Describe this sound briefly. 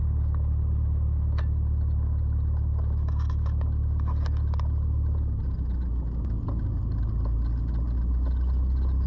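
Cessna 172's piston engine and propeller running steadily at low taxi power.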